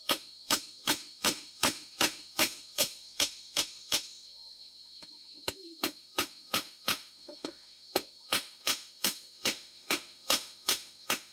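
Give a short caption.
Hammer driving nails into a bamboo frame.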